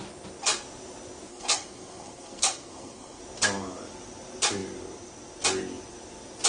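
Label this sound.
electric guitar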